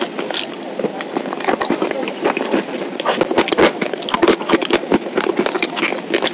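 Close-miked eating sounds: wet lip smacks, sucking and sticky mouth clicks as a thick paste is licked off the fingers. The clicks come thicker and louder from about halfway through.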